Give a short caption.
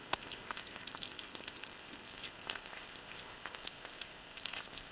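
Two kittens eating wet cat food from a plate.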